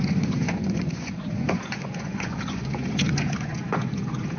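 Hard plastic wheels of a toddler's ride-on toy scooter rumbling and clattering over rough concrete, with a few sharp knocks, the loudest about three and a half seconds in.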